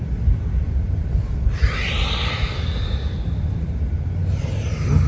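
A person breathing out long and audibly about one and a half seconds in, as he threads one arm under the body in a yoga twist, with a fainter breath near the end, over a steady low background rumble.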